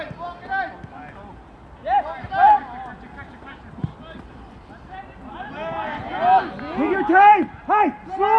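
Footballers shouting short calls to each other across the pitch, a few at first and then a busier run of shouts in the second half.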